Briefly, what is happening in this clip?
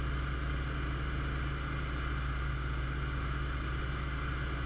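Yak-52's M-14P nine-cylinder radial engine and propeller running steadily in level flight, heard loud from inside the cockpit, with no change in pitch.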